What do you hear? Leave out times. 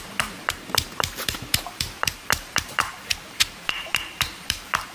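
Stone pestle pounding onion and green paste in a stone mortar.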